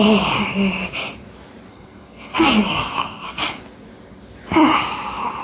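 A cat meowing four times, each call falling in pitch with a breathy edge; the first is the longest and loudest.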